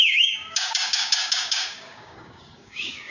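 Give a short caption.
Alexandrine parakeets calling: harsh screeches mixed with gliding, warbling whistles.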